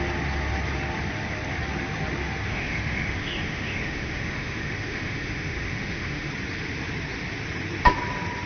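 Shallow stream running over pebbles, a steady rush of water with faint bird chirps. Near the end come a few sharp clicks, the first and loudest with a brief ringing tone after it.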